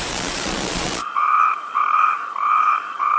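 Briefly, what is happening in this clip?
Thunderstorm.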